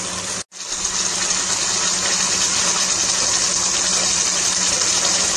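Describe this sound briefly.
Chicken pieces in a thick masala gravy sizzling and bubbling in a pan, a steady fine crackle as the chicken cooks in its own released juices without added water.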